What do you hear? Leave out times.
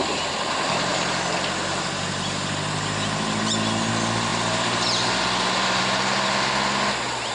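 A pickup truck's engine driving away.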